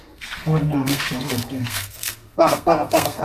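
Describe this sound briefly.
People talking, in speech the recogniser did not transcribe.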